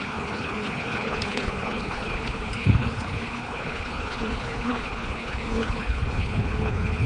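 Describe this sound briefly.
A honey bee colony buzzing steadily, with many bees in the air around a tree limb that has been pried open to expose the comb.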